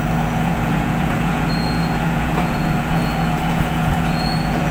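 Steady low mechanical hum, as from a machine running continuously, with a few faint, short high-pitched tones over it.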